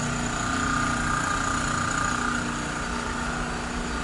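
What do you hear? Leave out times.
Steady low machinery hum with a few unchanging tones running under it, with no start, stop or change in speed.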